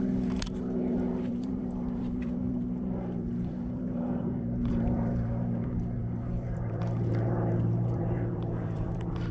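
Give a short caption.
A motor engine drones steadily.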